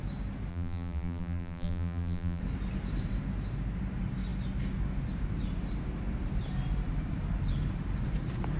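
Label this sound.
outdoor ambience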